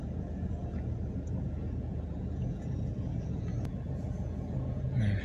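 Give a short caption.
Car engine idling, heard from inside the cabin as a steady low hum and rumble.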